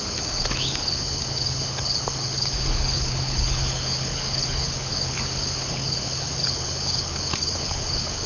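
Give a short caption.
Steady high-pitched insect chorus with a fast, even pulsing trill.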